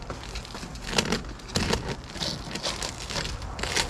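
Shattered laminated windshield glass crackling and crinkling as its rubbery plastic interlayer is cut and the crazed sheet is pulled down, with loose glass coming down near the end.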